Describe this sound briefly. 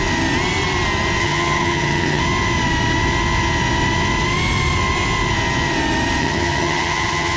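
Whine of a small FPV cinewhoop drone's motors and propellers, holding a steady pitch through smooth forward flight.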